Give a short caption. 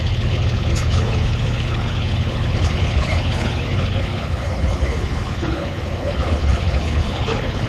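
Container flat wagons of a freight train rolling past close by: a steady heavy rumble of steel wheels on the rails, with a few faint sharp clicks.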